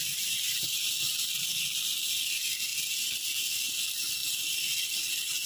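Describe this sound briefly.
Shrimp, cuttlefish and beef sizzling in butter on a hot griddle pan over a gas camping stove: a steady high hiss.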